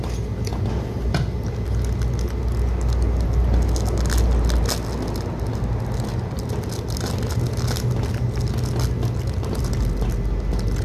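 Close-miked chewing: small wet mouth sounds and clicks of someone eating. A low steady rumble runs underneath, and a sharper click comes about four and a half seconds in.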